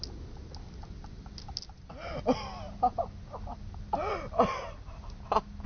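The noise of a works-bomb blast dies away. Then birds call from the pond: short calls that rise and fall in pitch, scattered irregularly from about one and a half seconds in.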